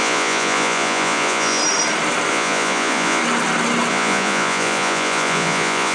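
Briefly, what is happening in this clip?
Metal lathe running with an off-centre steel block spinning in its four-jaw chuck as it is bored, giving a steady dense machining noise.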